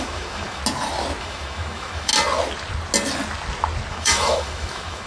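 Perforated stainless skimmer spoon scraping and clattering against a metal wok as peanuts and garlic are stirred in hot oil, about once a second. The peanuts rattle as they are tossed, over a faint frying sizzle.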